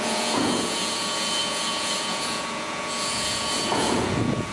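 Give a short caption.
Plate rolling machine running, rolling a 10 mm steel plate into a curve with a steady hum from its drive.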